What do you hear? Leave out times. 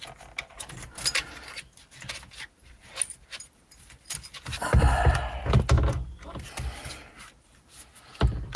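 Steering wheel being fitted back onto a 2005 Toyota Prado's steering column: light clicks and rustles of handling.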